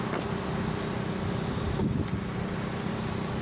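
A motor vehicle engine idling steadily, with a few light knocks and a dull thump about one and a half seconds in.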